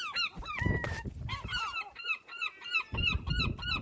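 Herring gulls calling: a few loud, arched yelping calls, then a rapid run of short calls at about five a second from about one and a half seconds in.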